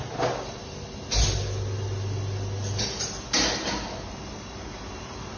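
Barista's equipment at a coffee bar: a sharp knock, then a low motor hum for about a second and a half, then three quick sharp clacks.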